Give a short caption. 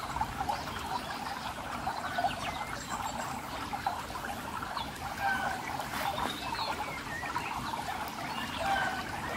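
Shallow stream trickling steadily over pebbles and stones, faint.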